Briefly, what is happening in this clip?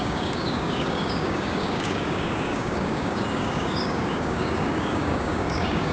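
Airbus A340 BLADE's four CFM56 jet engines as the airliner rolls out along the runway after landing.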